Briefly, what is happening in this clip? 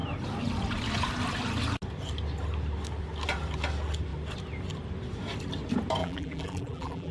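A whole fish being cleaned in a large aluminium basin of water, scraped with a knife and rubbed by hand: scattered short clicks and splashes of water.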